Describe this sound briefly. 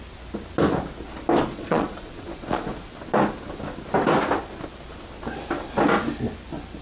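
Irregular knocks and clicks, some with a short ring, as small hard objects are handled and set down on a work board, two or three at a time with short gaps between.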